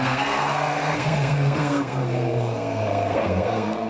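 Rally car accelerating hard past on a stage, the engine revving up through the gears: its pitch climbs, drops at a gear change about two seconds in, then climbs again.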